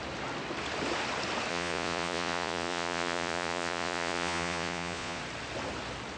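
Small sea waves washing onto a sandy shore: a rush of surf that builds to a peak about halfway through and then ebbs away.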